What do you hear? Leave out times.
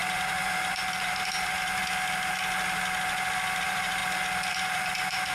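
Kenmore 158.1040 sewing machine's motor running the bobbin winder, with the hand-wheel clutch loosened so only the winder turns.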